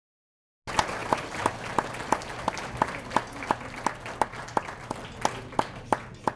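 Audience of middle-school students applauding, with one loud nearby clapper keeping about three claps a second. The applause cuts in suddenly about half a second in and dies down near the end.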